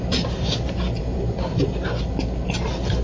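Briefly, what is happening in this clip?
A person chewing a mouthful of soup with soft, wet mouth clicks, and a few sharper clicks scattered through, over a low steady hum.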